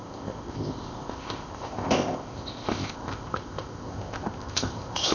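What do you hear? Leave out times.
Close-miked biting and chewing of crispy fried food, including a breaded onion ring.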